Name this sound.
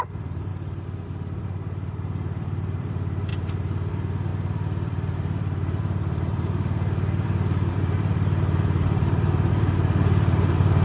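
lawn mower engine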